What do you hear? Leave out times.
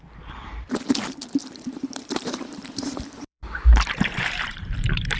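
Seawater splashing and sloshing over a GoPro action camera held at the surface among breaking waves, in irregular bursts.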